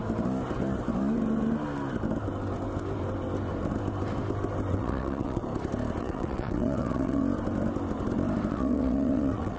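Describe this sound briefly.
Dirt bike engine under way on rough single-track, its revs rising and falling over and over as the throttle is worked.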